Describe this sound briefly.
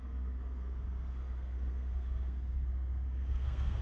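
Car engine and road noise heard from inside the cabin while driving: a steady low drone.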